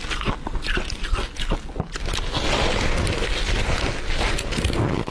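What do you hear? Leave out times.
Dry freezer frost crunching as it is bitten and chewed, close to the microphone.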